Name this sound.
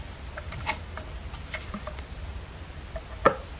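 plastic parts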